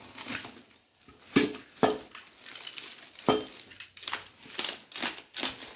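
A hand tool knocking, clinking and scraping as it cuts the rope binding on a woven plastic sack, with the sack crinkling. It is a run of sharp knocks, the loudest about one and a half, two and three and a half seconds in, with lighter ones after.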